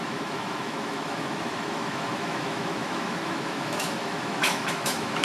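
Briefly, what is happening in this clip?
Steady hum of kitchen ventilation running throughout.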